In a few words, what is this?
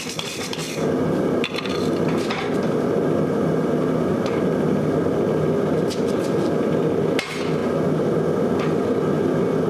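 hammer on anvil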